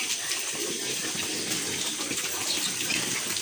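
Several piglets feeding together at a trough, a steady mass of wet chewing and slurping.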